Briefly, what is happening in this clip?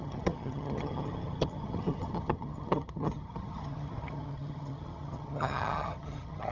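Bolt cutters worked on a padlock: a few sharp metal clicks and scrapes, over a steady low hum.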